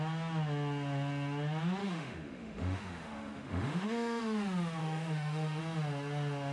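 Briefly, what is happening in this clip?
Two-stroke Husqvarna chainsaw cutting into a tree stump, its engine pitch dipping and rising as the chain bites into the wood.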